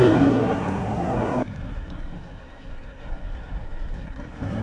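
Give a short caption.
Four-wheel-drive engines working through soft sand on a steep track.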